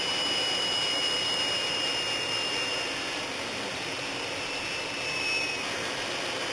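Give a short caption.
Jet airliner engines running.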